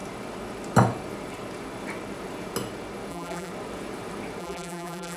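Siamese cat eating from a ceramic plate, with small clicks of teeth and tongue against the dish. A sharp clink on the plate comes about a second in, and a lighter one shortly before the halfway point.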